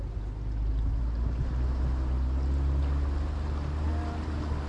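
Pickup truck's engine running steadily as it drives, a constant low hum under a continuous rush of tyre and trail noise.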